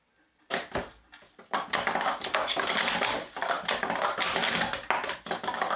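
Plastic sport-stacking cups clattering in a fast, dense run of clicks and taps as they are stacked up and down through a sport-stacking cycle. A couple of clicks come about a second in, and the steady clatter starts about two seconds in and runs on.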